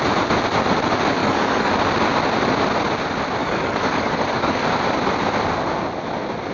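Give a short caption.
Steady rushing wind noise on the microphone of a camera riding on a moving vehicle, mixed with road and tyre noise.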